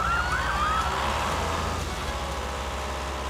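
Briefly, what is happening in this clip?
Emergency-vehicle siren in a fast yelp.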